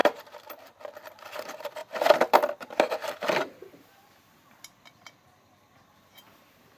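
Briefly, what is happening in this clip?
Small metal engine parts and tools clinking and rattling.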